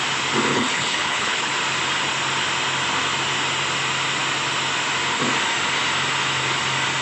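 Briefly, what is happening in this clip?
Electric drill with a round abrasive brush running steadily against the refrigerator's sheet-metal edge, scouring off rust.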